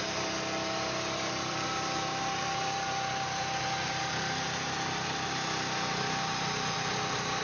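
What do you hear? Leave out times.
Small gasoline engine on a vacuum plate lifter running steadily at constant speed, driving the lifter's vacuum pump while it holds a heavy steel street plate.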